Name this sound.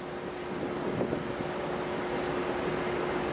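ferry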